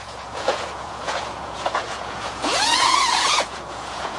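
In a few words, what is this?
zipper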